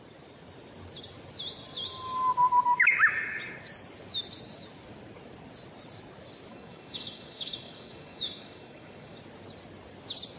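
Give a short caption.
Small birds chirping in short, repeated high phrases.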